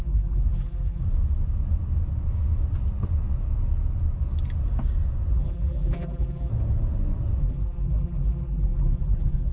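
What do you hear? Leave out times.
Steady low rumble of road noise inside a car cabin as the car drives over an unpaved dirt road, with a few faint brief knocks from the bumps.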